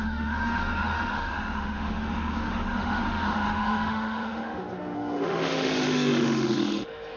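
Viking T6 Special racing lawnmower's V8 engine running hard at speed. About two-thirds of the way through its note falls, under a rush of wind noise. It then cuts abruptly to a quieter, steadier engine note.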